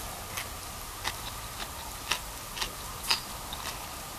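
A person chewing a mouthful of Subway sandwich on herb-and-cheese bread: faint, scattered mouth clicks and crunches, roughly one every half second, over a steady low hiss.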